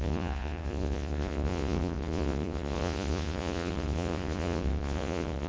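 Fireworks going off in a loud, rapid, unbroken volley of overlapping bangs and crackling.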